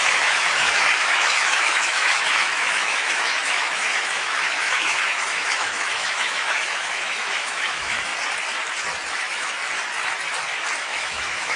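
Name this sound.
applause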